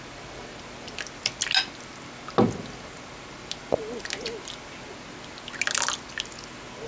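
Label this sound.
spoon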